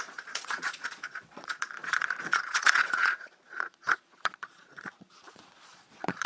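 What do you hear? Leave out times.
Rustling and scraping of fabric against a phone being handled, crackling with many small clicks.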